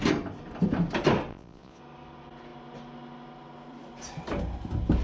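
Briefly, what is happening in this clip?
Hood panel of a Kubota L2350 tractor being set back into place.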